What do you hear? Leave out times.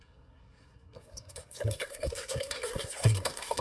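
Water poured from a green glass bottle into the stainless steel pot of a GSI percolator, splashing loudly with a few low glugs.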